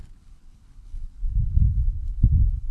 La Paz, Bolivia - Mallasa
por Fernando Hidalgo
Our Lady of Peace, Bolivia, 9 December 2012, 11:16